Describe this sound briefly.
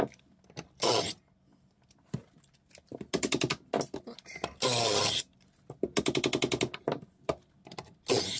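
Cordless impact driver backing out the steel screws of a gearbox cover, in about a dozen short bursts of rapid rattling hammering with pauses between them.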